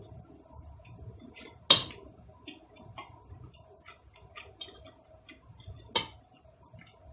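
Metal spoon clinking against a ceramic plate while eating: two sharp taps about four seconds apart, with faint small ticks between them.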